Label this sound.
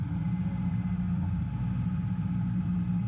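truck engine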